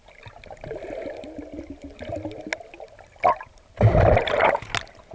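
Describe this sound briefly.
Muffled water sloshing and gurgling around a waterproof action camera as it moves through the water and bobs at the surface, with a faint wavering hum beneath. Several louder sudden splashes break in.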